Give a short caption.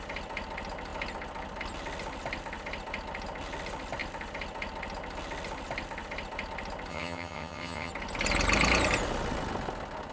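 Homemade miniature tractor running as it pulls its loaded trailer.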